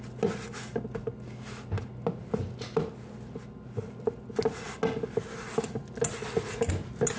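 Hands kneading wet seitan dough in a stainless steel bowl: soft squishing with irregular sharp knocks and taps against the metal bowl, a few every couple of seconds.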